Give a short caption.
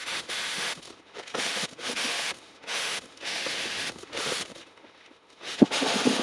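Hand sanding in quick, irregular back-and-forth strokes.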